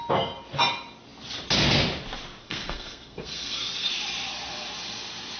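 Clattering and clinking of dishes being taken from a kitchen cupboard, a few knocks that ring briefly and a heavy knock about one and a half seconds in, then a kitchen sink faucet running steadily from about three and a half seconds in, filling a cup with water.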